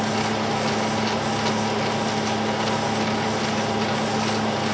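HP LaserJet 9050 laser printer warming up, running with a steady, even hum, with its new toner cartridge installed. It sounds just like it does with an ordinary toner cartridge.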